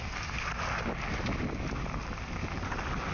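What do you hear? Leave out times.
Heavy wind buffeting on an action camera's microphone during a mountain bike descent at about 50 km/h, mixed with the rumble of knobby tyres on a loose gravel track.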